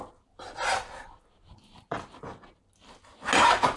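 Kitchen knife slicing through raw beef on a wooden cutting board: a few separate cutting strokes about a second apart, the loudest near the end.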